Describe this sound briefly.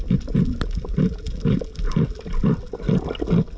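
Underwater, heard through an action camera's waterproof housing.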